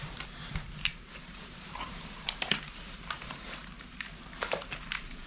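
Irregular soft clicks and rustles of small objects being handled by hand.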